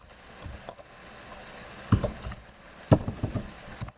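Computer keyboard typing: scattered single keystrokes, with a quick run of them about two seconds in and another about three seconds in.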